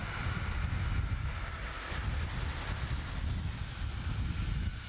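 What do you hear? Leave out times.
Electric-hauled freight train of tank-container wagons passing at speed: steady rumble and clatter of steel wheels on the rails.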